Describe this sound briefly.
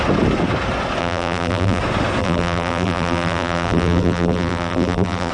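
Scania R730's 16-litre V8 diesel idling steadily.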